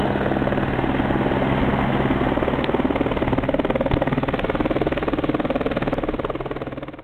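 A motorboat engine running steadily with a low, even throb, fading out just before the end.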